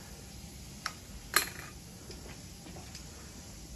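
Two sharp clicks, about a second and one and a half seconds in, the second louder, from the plastic fittings of dental suction hoses being handled, over faint steady room noise.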